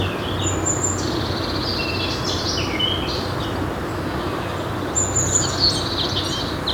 tapada das necessidades, Lisboa, Portugal, Garden
Necessidades Garden, kids, church bells, background traffic (Tagus river bridge)